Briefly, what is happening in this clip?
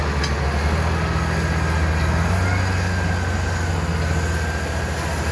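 Construction-site machinery.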